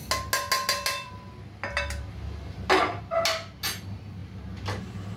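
Metal spoon clinking and scraping against a metal kadai of dry-roasted whole spices: a run of sharp irregular clinks, some ringing briefly.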